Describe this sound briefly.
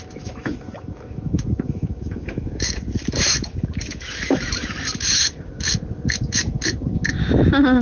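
Large spinning reel being cranked against a heavy fish that will not come up, the reel and line rubbing and scraping under load over a steady low rumble.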